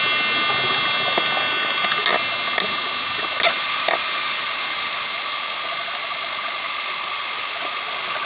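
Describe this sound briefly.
Underwater sound picked up through a camcorder housing: a steady hiss with a thin high whine, and bubbly stretches from scuba divers' exhaled bubbles.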